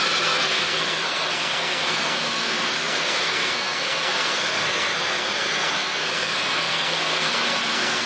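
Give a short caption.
Dyson V15 Detect cordless stick vacuum running.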